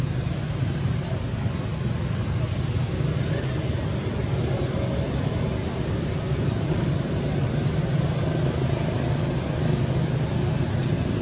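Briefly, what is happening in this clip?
Steady low hum of a running motor, unchanging throughout.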